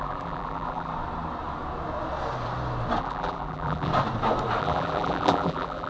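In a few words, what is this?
vehicle collision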